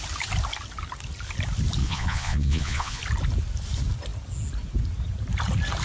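Hands and legs moving through shallow muddy water: irregular small splashes, sloshing and squelches, with a low rumble of wind on the microphone.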